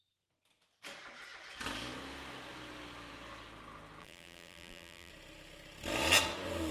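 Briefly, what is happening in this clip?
1992 Mazda Miata's 1.6-litre four-cylinder idling through its catless aftermarket exhaust and blipped several times.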